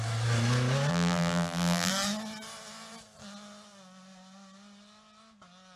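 Rally car engine revving hard as the car accelerates past, its note rising in pitch for about two seconds before breaking off. After that comes a quieter, steady engine drone from another rally car further down the road.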